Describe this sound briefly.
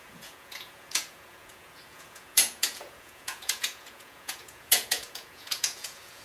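Click-type torque wrench on big-block Chevy 454 cylinder head bolts, giving a sharp click each time a bolt reaches the 60 lb-ft setting.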